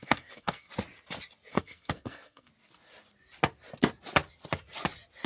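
Hurried footsteps on a paved path, about two to three steps a second, with a short lull about halfway through.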